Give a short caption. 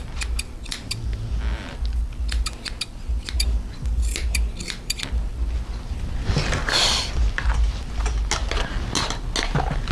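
Grooming scissors snipping the hair on a dog's foot: many short, sharp snips, some in quick runs.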